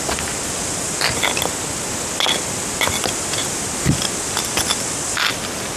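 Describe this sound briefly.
Stones being set down on sandy dirt and knocked against one another while a fire ring is built: irregular sharp clicks of rock on rock, scraping and shuffling as they are bedded in.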